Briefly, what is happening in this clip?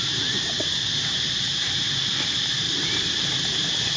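A steady, high-pitched drone of insects.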